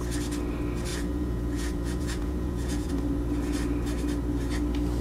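Black felt-tip permanent marker writing a word on construction paper: a run of short, faint scratching strokes over a steady low hum.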